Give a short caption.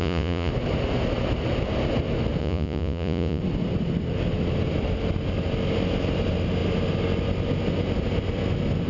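Sport bike engine running at steady riding revs under a dense rush of wind noise.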